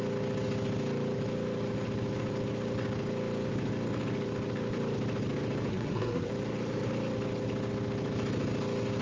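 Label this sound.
motorcycle engine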